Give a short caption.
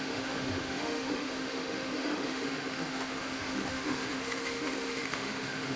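Small electric motors of RC construction machines running steadily, a constant hum over a whirring haze.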